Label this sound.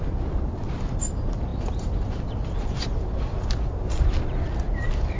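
footsteps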